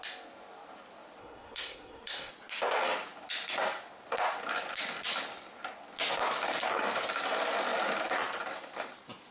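Two Infinity Nado 5 battle tops spinning and clashing in a plastic stadium: a series of about a dozen sharp clacks as they strike each other and the arena wall, with stretches of whirring and scraping about two and a half seconds in and again from about five and a half to seven and a half seconds in.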